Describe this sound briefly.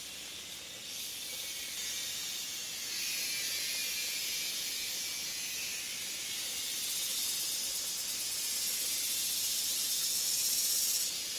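Cicadas buzzing with a loud, high-pitched, chainsaw-like drone that swells and fades.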